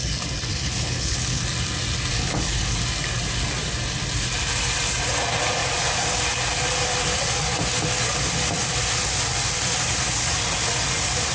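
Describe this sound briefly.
Raw chicken breast pieces sizzling on a hot nonstick stovetop griddle as they are laid down with tongs.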